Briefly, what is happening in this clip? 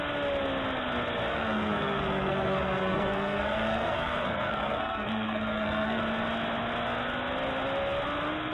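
Superbike engine heard onboard at race pace, its pitch climbing and dropping again and again as the rider accelerates, shifts and slows for corners, over a constant rush of wind noise.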